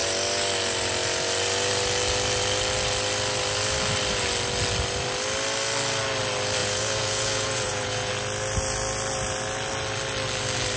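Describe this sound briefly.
String trimmer running steadily, its line head cutting grass; the engine's pitch wavers slightly as it works.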